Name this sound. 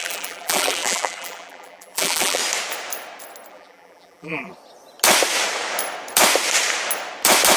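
rifle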